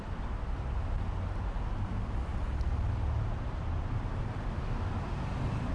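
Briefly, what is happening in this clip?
Steady low rumble of outdoor waterfront noise, heaviest in the bass, slowly growing louder.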